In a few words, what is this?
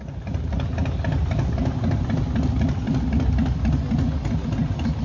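motorcycle engine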